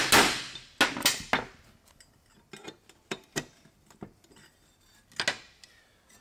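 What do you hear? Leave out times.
A hammer rapidly driving an extractor socket onto a rounded, rusted bolt head.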